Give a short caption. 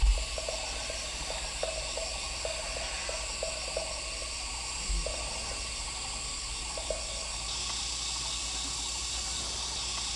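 Insects chirping steadily in a high, pulsing chorus.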